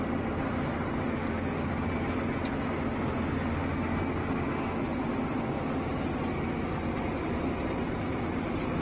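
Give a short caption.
Large farm tractor's diesel engine running at a steady pitch while driving across a field, heard from inside the closed cab as an even low drone.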